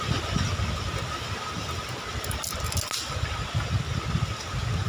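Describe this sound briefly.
Small fire of dry palm fibre and twigs crackling, with about six sharp pops or snaps spread through. Low rustling and knocks come as sticks are laid on the flames.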